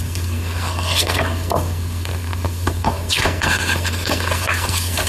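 Hardcover picture book being handled and opened: a series of short taps, paper scrapes and page rustles as the cover is lifted and the first page turned, loudest about three seconds in, over a low steady hum.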